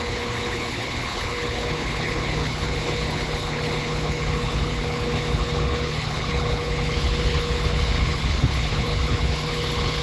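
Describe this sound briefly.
Class 195 diesel multiple unit standing at the platform with its underfloor diesel engines idling, a steady hum.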